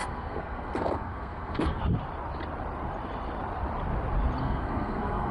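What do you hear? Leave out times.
Scattered metallic clicks and knocks of a half-inch-drive socket wrench with a Torx bit working on the scooter's grab-handle bolts.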